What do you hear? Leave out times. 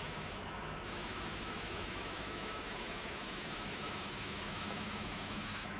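Air spray gun spraying automotive paint onto a car body: a steady hiss of atomised paint and air, broken by a few short pauses.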